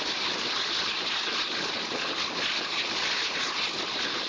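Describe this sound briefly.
Steady rush of wind and running noise of a passenger train at speed, heard from an open coach window.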